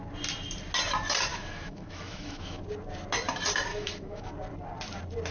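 Kitchen utensils clinking and tapping against metal cookware, in three short groups of sharp clinks, while cooking oil is being put over sandwiches toasting on a non-stick tawa.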